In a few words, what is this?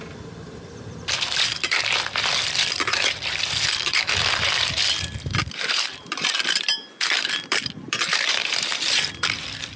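snail shells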